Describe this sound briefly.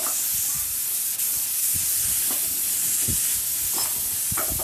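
Paint spray gun hissing steadily as it lays the first coat of blue candy paint onto a motorcycle body panel.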